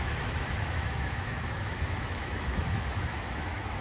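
JR Shikoku 2700 series limited-express diesel railcar rolling slowly into a platform, its diesel engines running with a steady low rumble.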